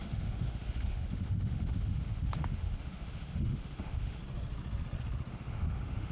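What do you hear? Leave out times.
A motorcycle engine running at low speed, over an uneven low rumble with irregular thumps.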